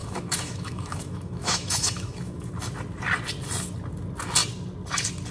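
Close-miked eating of boiled crawfish: short, sharp cracks and crunches of shell scattered every second or so, with chewing in between.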